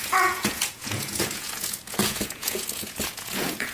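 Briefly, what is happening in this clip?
Clear plastic wrapping crinkling and tearing in short, irregular rustles as it is pulled off a tin gift box by hand.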